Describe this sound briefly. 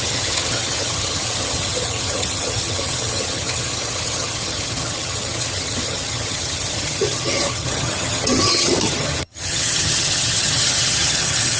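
Leafy greens and green chillies sizzling as they stir-fry in a wok, with the scrape and clack of a spatula stirring them now and then.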